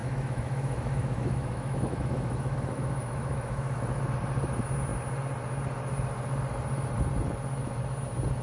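John Deere 7210R tractor's diesel engine idling steadily, a low even drone.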